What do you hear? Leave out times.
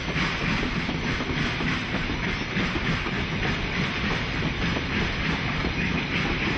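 J class 2-8-0 steam locomotive passing under load.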